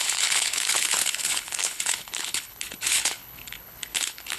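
A strip of clear plastic bags of round diamond-painting drills crinkling as it is handled: a dense crinkle for about two seconds, then a few short sharp crinkles.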